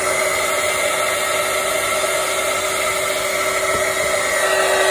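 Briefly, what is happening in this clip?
Hair dryer running steadily, blowing wet acrylic pour paint out into a bloom.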